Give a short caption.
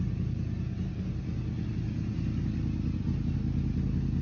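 Yamaha R1 sport bike's crossplane inline-four engine idling steadily on fresh oil, just after an oil and filter change.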